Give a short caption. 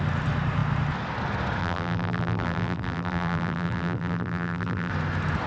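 Engines of restored WWII-era military vehicles running and driving, a steady low engine note that changes with each vehicle.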